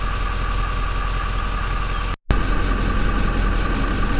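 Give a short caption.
Vehicle engine idling steadily, a low hum with a thin steady whine on top.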